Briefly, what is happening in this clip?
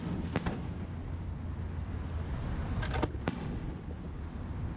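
Fireworks display.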